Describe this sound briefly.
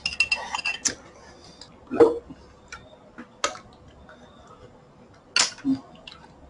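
A spoon clinking and scraping against a ceramic bowl of cornflakes and yogurt, in irregular short, sharp clinks.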